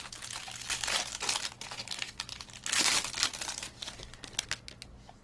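Foil trading-card pack being torn open and crinkled in the hands, the crackling loudest about two and a half seconds in, then thinning to a few light clicks near the end.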